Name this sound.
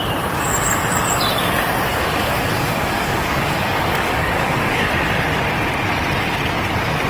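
model train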